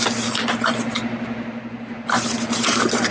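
Small cardboard box being opened and handled: faint scraping and rustling of cardboard with a few light taps, and a quieter pause a little past halfway.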